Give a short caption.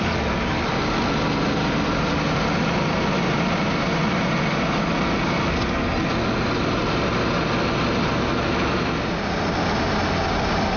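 Yamaha Ténéré motorcycle riding at steady road speed.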